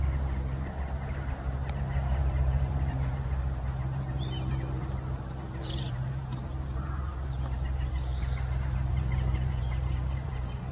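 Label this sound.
hum and birds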